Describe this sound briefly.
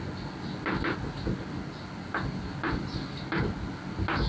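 Chalk tapping and scraping on a blackboard while words are written: a string of short, irregular clicks, often in quick groups of two or three.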